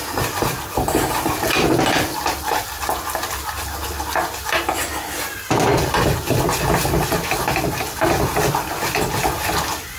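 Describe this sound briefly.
Wooden spatula stirring and scraping a bubbling butter-and-flour roux in a small non-stick saucepan, cooking it briefly as the base of a béchamel. Irregular scrapes and knocks against the pan.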